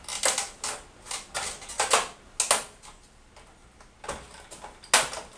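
Sharp plastic clicks and snaps at irregular intervals as a spatula pries the cover off a microwave oven door and its clips pop loose.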